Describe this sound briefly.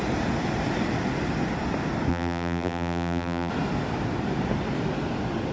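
Steady wash of ocean surf breaking on a sandy beach, with wind rumbling on the microphone.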